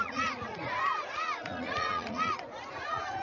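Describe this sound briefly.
Crowd of many voices talking and calling out over each other, with raised shouts cutting through the chatter.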